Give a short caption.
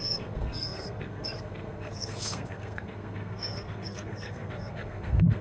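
A dog sniffing in short bursts and panting.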